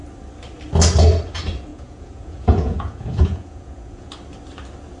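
A round decorative sign knocking and bumping against a kitchen range hood as it is hung and adjusted: a loud double knock about a second in, then a few softer knocks around three seconds in.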